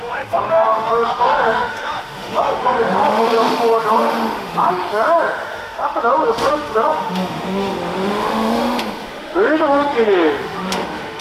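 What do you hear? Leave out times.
Rough-course truck engine revving and accelerating.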